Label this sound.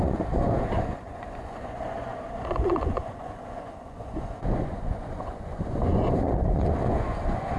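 SUV engine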